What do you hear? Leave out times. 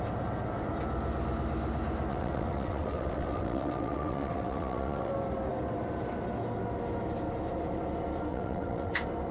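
Class 66 diesel-electric locomotive's two-stroke V12 engine and traction drive running, heard from inside the cab.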